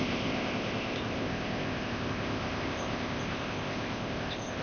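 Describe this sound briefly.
Steady city road traffic heard through an open car window: the running engines and tyres of the car and the taxis driving alongside make an even rumble and hiss.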